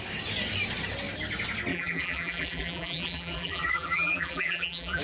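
Caged male white-rumped shamas (murai batu) singing: varied whistled phrases with rising and falling notes and a fast trill.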